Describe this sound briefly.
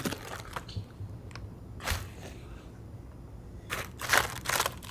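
Napa cabbage leaves snapped and torn off the head by hand.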